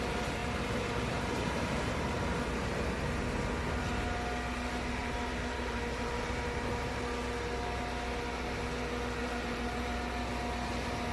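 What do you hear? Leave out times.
Aimix ABJZ40C diesel concrete mixer pump running steadily while mixing concrete: a constant engine drone under an even, pitched hum.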